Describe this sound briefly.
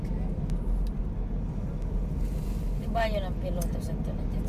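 Steady low road and engine noise heard inside a moving car's cabin, with faint voices now and then.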